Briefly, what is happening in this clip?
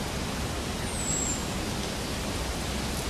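Steady outdoor hiss of forest ambience.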